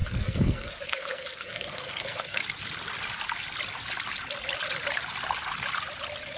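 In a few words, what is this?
water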